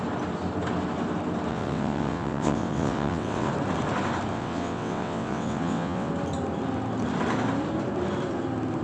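Bus heard from inside its cabin while under way: engine and drive running with a pitch that glides up and down, over steady road noise, with a single sharp click about two and a half seconds in.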